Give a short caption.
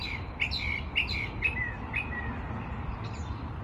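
Small songbirds singing and chirping in quick series of repeated high notes, over a steady low rumble.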